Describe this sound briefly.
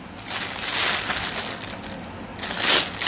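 Unboxing handling noise from a headphone case, box and packaging.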